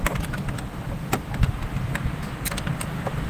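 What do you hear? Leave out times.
Irregular clicks and clinks of a ratchet socket wrench and small metal parts as bolts on top of the engine are worked in, over a steady low hum.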